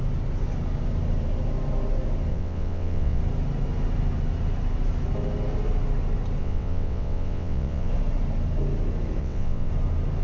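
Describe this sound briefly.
Truck's diesel engine running steadily, heard from inside the cab while driving a rough dirt road, with a constant low drone.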